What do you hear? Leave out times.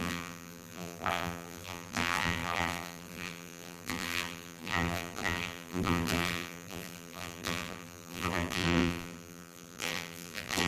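Spaghetti being tossed in tomato sauce in a frying pan, with a spatula knocking and scraping against the pan: irregular clatter.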